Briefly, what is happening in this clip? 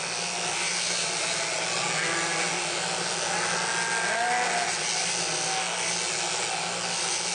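Many sheep bleating on and off over the steady buzz of an electric sheep-shearing handpiece cutting through a ewe's fleece.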